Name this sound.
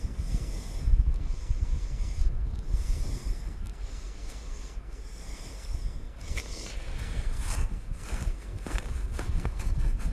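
wind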